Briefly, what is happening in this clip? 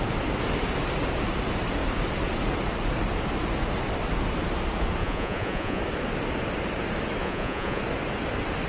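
Steady rushing of a river flowing through a narrow rock gorge below, an even hiss with a low rumble.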